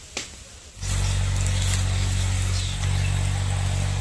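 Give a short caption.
A few light clicks and clinks of raw mutton pieces being set on a steel platter.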